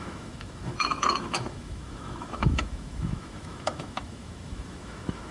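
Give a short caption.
Small metal clinks and clicks as the canister oil filter housing cap of a Lexus LC 500 is handled and fitted by hand.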